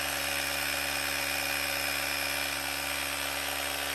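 AUTOOMMO cordless tire inflator's small electric compressor running steadily while inflating a motorcycle's front tire.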